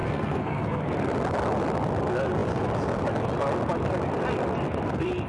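Auster light aircraft's de Havilland Gipsy Major engine droning steadily as it flies past, with wind buffeting the microphone.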